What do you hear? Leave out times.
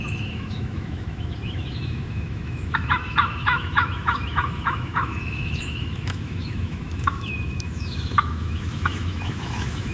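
A wild turkey gobbler gobbling.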